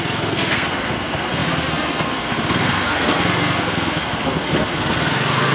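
Small motorcycle engine running steadily at low speed, a continuous low putter of rapid firing pulses.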